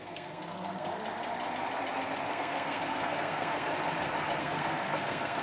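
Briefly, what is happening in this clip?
Giant SLR 0 carbon road-bike wheel spinning up on a wheel-balancing machine.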